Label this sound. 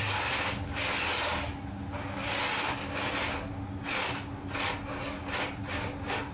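RC truck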